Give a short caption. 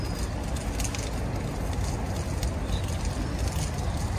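Sacred bonfire of hitaki-gushi prayer sticks burning, with scattered crackles over a steady low rumble. A few faint, high bird chirps come through now and then.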